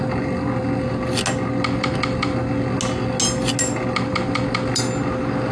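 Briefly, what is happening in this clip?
Pasta extruder running with a steady motor hum.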